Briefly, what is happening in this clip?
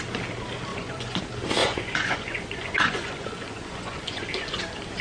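Close-up eating sounds: wet chewing and mouth clicks, with a few sharp taps of plastic forks against glass bowls.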